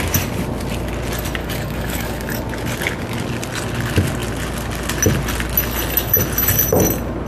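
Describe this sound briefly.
Small plastic parts bags crinkling and rustling as hands rummage through them, with small metal kit parts clicking.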